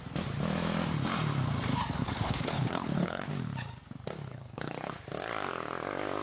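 A big 450 dirt bike's engine revving hard as it rides past, the throttle rising and falling, with brief let-offs about three and a half and four and a half seconds in.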